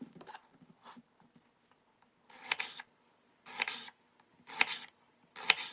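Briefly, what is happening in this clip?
Kitchen knife slicing shallots directly on a stone countertop.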